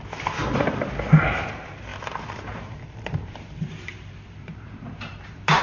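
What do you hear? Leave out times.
Plastic clips on the Anker Soundcore Life Q35 ear pad's frame snapping off the earcup housing as a blade is pried around the pad.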